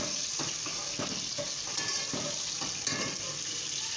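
Sliced onions sizzling in hot oil in a stainless steel pot as they are fried to brown. A steel ladle stirs them, scraping and clinking against the pot several times.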